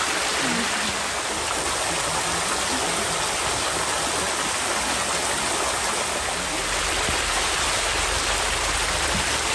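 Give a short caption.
Small spring-fed waterfall falling in thin, rain-like strands off a moss-covered rock ledge hung with icicles, splashing steadily into a pool below.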